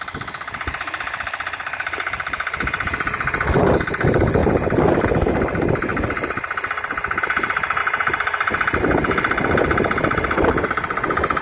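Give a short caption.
Walk-behind tractor engine running steadily as it pulls a ridging plough through tilled soil, growing louder as the machine comes closer.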